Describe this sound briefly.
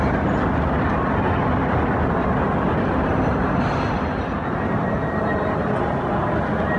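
Steady background din of a busy airport terminal hall, with indistinct voices in the distance.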